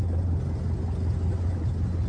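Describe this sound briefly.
A boat's engine running steadily at low cruising speed: a constant low hum.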